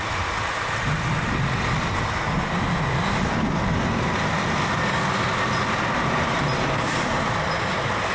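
Heavy-haulage lorry's diesel engine running with a steady low rumble, and a brief high hiss about six and a half seconds in.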